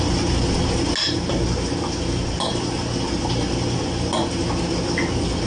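A metal spoon stirring fruit salad in a glass mixing bowl, clinking against the bowl three times about a second and a half apart, the first clink the loudest.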